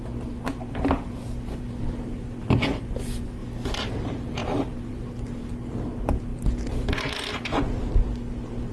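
Small plastic LEGO Technic parts clicking and rattling as they are handled and pushed onto axles, in scattered single clicks with a longer rubbing rattle about seven seconds in. A steady low hum runs underneath.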